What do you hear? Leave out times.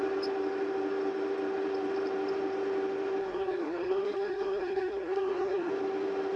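Small metal lathe running while turning a steel axle, giving a loud, steady mid-pitched whine from its motor and gear drive that holds unchanged throughout.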